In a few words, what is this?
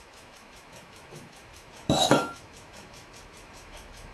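spoon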